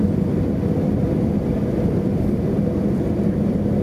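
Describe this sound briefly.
Airbus A320 cabin noise on final approach: a steady drone of jet engines and airflow with a constant low hum.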